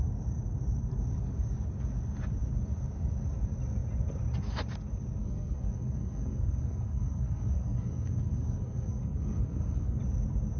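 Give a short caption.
Steady high-pitched trilling of insects over a low, even outdoor rumble.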